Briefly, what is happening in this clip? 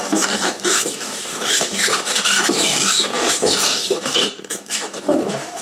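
Polystyrene foam packing block squeaking and scraping against the machine as it is worked loose, with plastic film crinkling.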